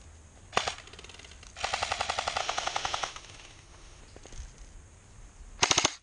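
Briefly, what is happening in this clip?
Airsoft guns firing on full auto.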